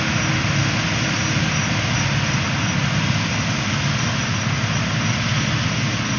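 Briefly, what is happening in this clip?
Deutz-Fahr tractor's diesel engine working steadily under load as it pulls a seed drill across a field: a constant low drone.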